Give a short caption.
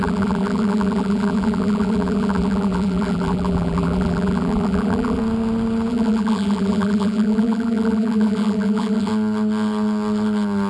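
Electric motors and propellers of an FPV multirotor drone, heard through its onboard camera: a steady buzzing hum whose pitch steps up and down a little several times as the throttle changes.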